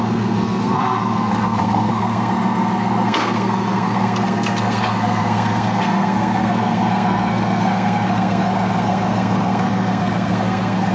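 Bugatti Veyron Super Sport's quad-turbocharged 8.0-litre W16 engine idling steadily.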